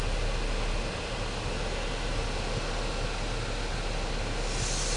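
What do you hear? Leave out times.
Steady low rumble of a car idling, heard from inside the cabin.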